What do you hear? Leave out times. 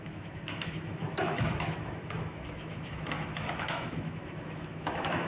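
Wax crayon scribbling on paper in several clusters of quick scratchy strokes, over a low steady hum.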